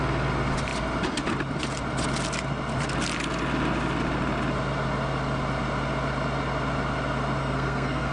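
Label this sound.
hum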